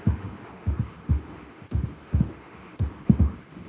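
A run of low, muffled thumps, about two a second and unevenly spaced, over a faint hum.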